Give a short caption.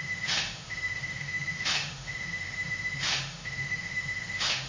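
Nikon DSLR firing a self-timed series of shots.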